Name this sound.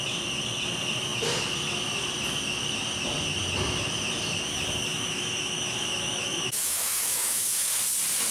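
air blow gun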